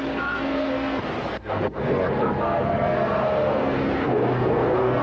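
CB radio receiver hiss with faint, garbled distant voices and steady whistle and hum tones coming through the static. The sound cuts out briefly twice about one and a half seconds in.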